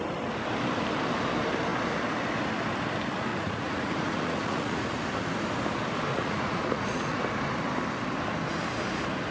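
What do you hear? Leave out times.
Busy city street traffic: cars and an Ikarus 280 articulated diesel bus moving past, a steady mix of engine and tyre noise.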